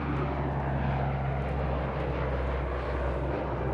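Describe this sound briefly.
C-130 Hercules's four turboprop engines and propellers droning as the aircraft flies past.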